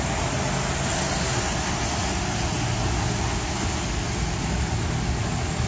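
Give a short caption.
Steady road noise heard from inside a moving car: a low engine and road rumble with tyres hissing on rain-soaked pavement.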